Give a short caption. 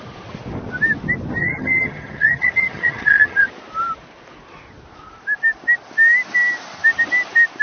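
A person whistling a tune in four phrases of quick, short notes, over the wash of small waves breaking on a sandy shore.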